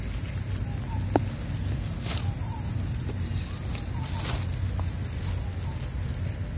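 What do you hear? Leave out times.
Steady high-pitched drone of insects over a low steady rumble, with scattered faint rustles and ticks as long-tailed macaques pick through dry leaf litter.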